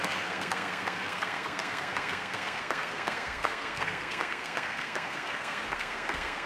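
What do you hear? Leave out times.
Concert audience applauding at a curtain call, a dense steady clapping.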